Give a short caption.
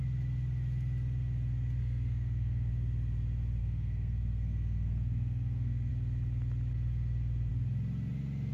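Supercharged Ram pickup's Hemi V8 rumbling at low speed, heard inside the cab. The engine note swings up briefly a few times as the truck pulls away and changes gear.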